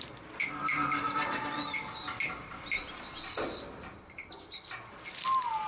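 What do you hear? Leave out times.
Jungle ambience: assorted bird chirps and whistled calls over a bed of insect noise.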